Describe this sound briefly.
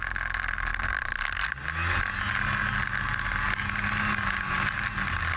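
Snowmobile engine running under way, with a constant rattle from the mount or machine whose cause the rider doesn't know.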